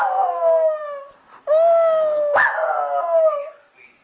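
Small terrier-type dog howling in distress at being separated from her companion dog, who has been taken away. It is a run of long howls, about three, each sliding up briefly and then falling slowly in pitch.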